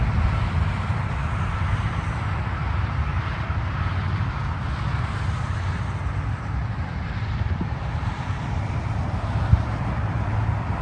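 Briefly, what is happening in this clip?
Steady road traffic noise: a constant low rumble of vehicles with tyre hiss.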